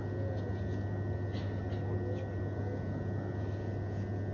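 Interior noise of a moving London Overground electric train: a steady low rumble with a steady high-pitched whine over it and a few faint ticks.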